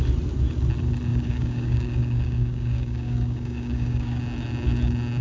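ATR 72-600's Pratt & Whitney PW127M turboprop engines and propellers running at taxi power, heard inside the cabin: a loud, steady drone with a low propeller hum and a steady tone above it.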